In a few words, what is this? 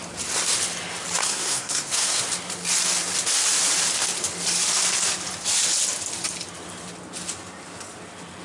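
footsteps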